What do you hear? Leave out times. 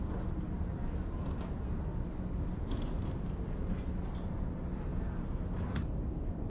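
Airport baggage carousel running: a steady low rumble with a faint hum, and scattered clacks and knocks from the moving metal slats and the suitcases riding on them.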